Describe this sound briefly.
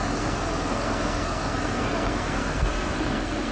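Tormach CNC lathe running steadily, its spindle turning a hardened steel dowel pin while a cubic boron nitride insert takes a light cut.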